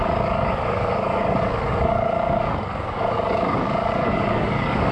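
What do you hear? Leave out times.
Yamaha dirt bike's engine running as it is ridden, holding a steady drone with a dense low rumble underneath.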